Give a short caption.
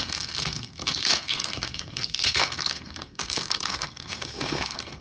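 Sticker packaging being handled and opened: crinkling and rustling with sharp crackles and tearing sounds.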